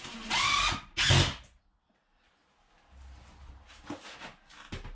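Cordless drill driving a screw through a door hinge into the timber frame, in two short bursts in the first couple of seconds, the motor whine rising in pitch in the second. A few quieter knocks follow later.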